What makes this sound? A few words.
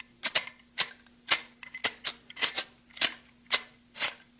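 lighter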